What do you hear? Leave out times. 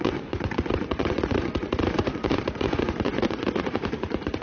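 Aerial fireworks shells bursting in rapid, overlapping succession, a dense barrage of bangs and crackling.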